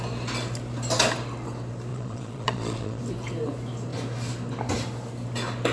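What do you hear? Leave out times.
Metal chopsticks clicking and scraping against metal bowls and a pot while noodles are eaten, with slurping now and then. A steady low hum runs underneath.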